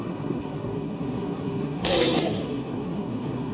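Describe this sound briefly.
A kendo practice sword swung hard overhead through the air in repeated solo practice swings.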